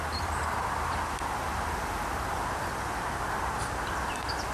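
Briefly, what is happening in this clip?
Steady outdoor field ambience: an even hiss.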